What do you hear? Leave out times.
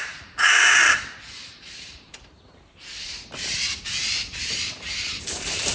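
Crows cawing.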